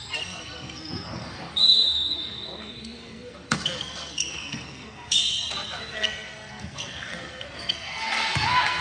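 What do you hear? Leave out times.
Basketball game in a gym: the ball bouncing on the hardwood, short high sneaker squeaks, and players and spectators calling out.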